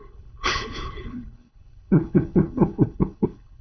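A man laughing: a breathy gasp about a second in, then a run of about seven quick 'ha' bursts, each falling in pitch.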